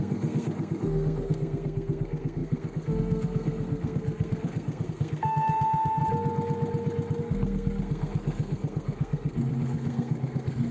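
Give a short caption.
Small outrigger boat's engine running steadily under way, with a fast, even beat.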